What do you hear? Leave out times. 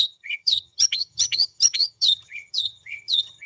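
Long-tailed shrike calling.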